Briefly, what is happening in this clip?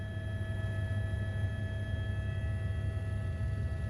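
Helicopter running close by, heard from outside: a loud rush of air over fast low thumping from the rotor blades.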